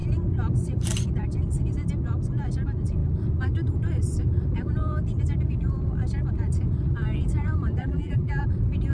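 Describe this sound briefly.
Talking over the steady low rumble of road and engine noise inside a moving car's cabin.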